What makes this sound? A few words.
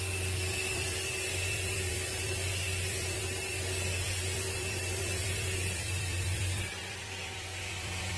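power tool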